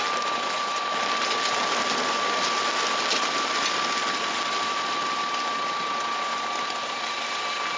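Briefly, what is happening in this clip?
Potato harvester running while it unloads potatoes into a crate: a steady machine drone with rapid small clatter and a steady high whine.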